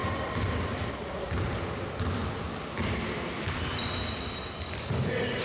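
Basketball dribbled on a hardwood gym floor, a steady bounce about every two-thirds of a second, ringing in a large hall. Short high sneaker squeaks come in between.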